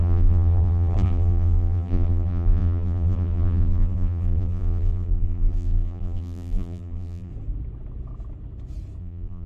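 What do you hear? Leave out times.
Toyota FJ Cruiser's V6 engine and drivetrain heard from inside the cabin.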